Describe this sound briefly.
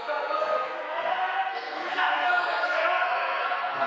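Basketball bouncing on a wooden court in an echoing sports hall, with players' voices calling out.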